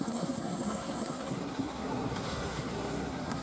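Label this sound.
truck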